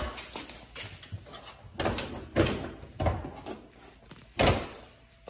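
A single loud slam at the start as the Tesla Model S frunk lid is shut, followed by a few softer, irregular thumps and scuffs.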